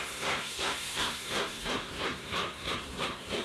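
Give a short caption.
Steam whistle of A1 Pacific 60163 Tornado.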